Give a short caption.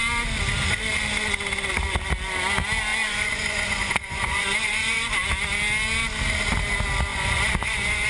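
TM K9c 125cc two-stroke shifter kart engine at racing speed, heard from on board. Its pitch rises and falls over and over as it accelerates up through the gears and drops back for the corners.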